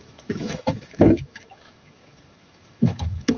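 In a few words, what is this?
boat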